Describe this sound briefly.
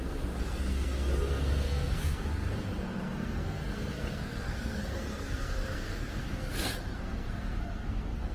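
Road traffic going past: a steady rumble of engines and tyres.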